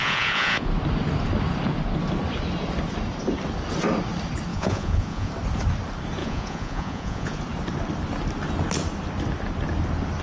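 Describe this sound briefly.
Reciprocating saw cutting through a galvanized steel cattle panel: a brief start.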